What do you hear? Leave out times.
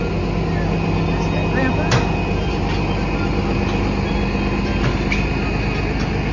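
Transit bus engine idling at a stop, a steady hum.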